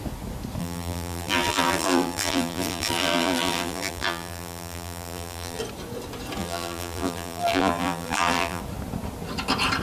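Wood stove burning a compressed-sawdust log, with irregular crackles and sharp pops: a cluster of snaps about two to four seconds in, and another about eight seconds in.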